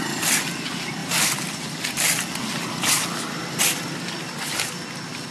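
Footsteps crunching through dry fallen leaves at a slow walking pace, a little more than one step a second, over a low steady background rumble.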